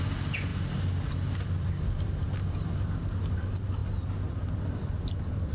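A steady low engine hum, like a motor vehicle idling close by, with a few faint short clicks over it.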